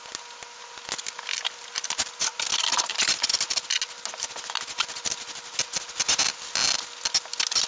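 A few sharp snips of modelling side cutters trimming plastic kit parts. From about a second in, these give way to a dense run of rapid clicking and scraping as small plastic shavings are swept across a wooden desktop. The run is sped up about eightfold.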